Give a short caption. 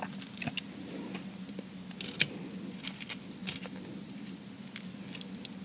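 Close-miked eating of a Jamaican beef patty.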